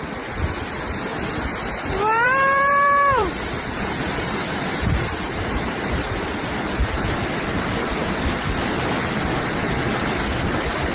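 Waterfall rushing steadily, with a cat giving one meow about two seconds in that rises, holds and falls.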